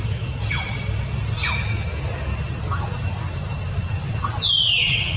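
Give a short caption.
High-pitched animal calls.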